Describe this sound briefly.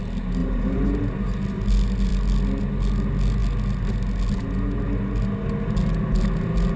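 Sports car engine running in slow city traffic, its pitch rising and falling as it pulls away and eases off several times.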